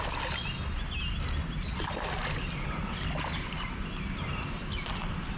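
Steady low rumble of wind and moving water with a few light water splashes scattered through.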